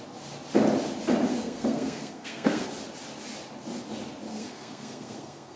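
Duster wiping marker off a whiteboard in short rubbing strokes, four stronger ones in the first three seconds and fainter ones after.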